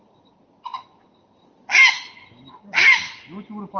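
A bird calling with loud, harsh, crow-like caws: a faint short note about a second in, then two caws about a second apart.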